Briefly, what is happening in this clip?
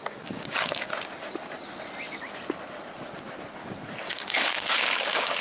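Stones clicking and crunching on a pebbly riverbank as a corgi moves about.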